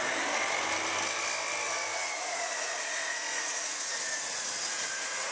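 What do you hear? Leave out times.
DeWalt miter saw cutting through aluminum conduit.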